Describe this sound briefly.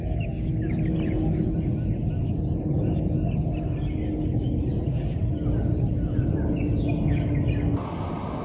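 Many wild birds chirping and calling among trees, in quick overlapping short calls over a low background rumble.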